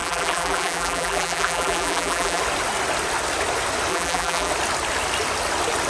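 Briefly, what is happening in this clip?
A small waterfall cascading over rocks into a stream.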